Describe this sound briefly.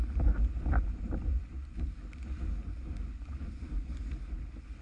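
Windsurf board planing fast over choppy water in gusty wind: a heavy, steady wind rumble on the microphone with irregular slaps and splashes of water against the board.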